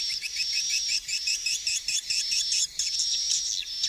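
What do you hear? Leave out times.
Swiftlet lure call (suara panggil walet): a dense, continuous twittering of rapid high-pitched swiftlet chirps, played to draw swiftlets to a swiftlet house.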